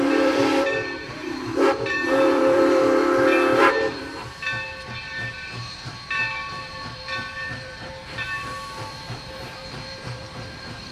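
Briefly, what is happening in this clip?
Steam locomotive's chime whistle blowing three blasts for a grade crossing, the last two long.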